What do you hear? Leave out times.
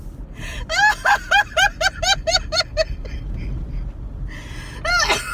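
A woman laughing hard during a laughter-yoga session, in three bouts of rapid, high-pitched 'ha-ha' pulses with short pauses between. Under it runs the low hum of a car's cabin.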